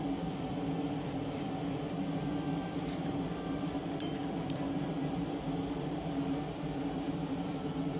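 A metal spoon clinks and scrapes against a ceramic plate while scooping ice cream, with one sharp clink about halfway through, over a steady low hum.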